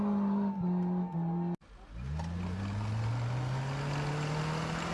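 A steady droning tone that steps down in pitch twice, then cuts off abruptly about two seconds in. After the cut, an off-road vehicle's engine pulls under load, its pitch climbing slowly as it revs up.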